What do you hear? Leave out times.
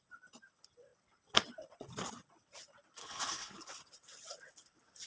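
Paper cups being picked up and set down upside down on a tabletop.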